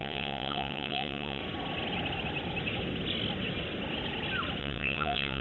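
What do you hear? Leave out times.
Outdoor bush ambience: many short bird chirps over a steady background hiss.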